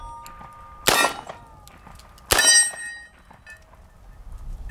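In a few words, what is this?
revolver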